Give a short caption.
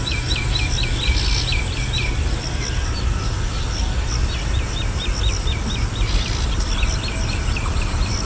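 Outdoor rural ambience: birds calling, several quick runs of short high notes and a few lower single chirps, over a steady low rumble.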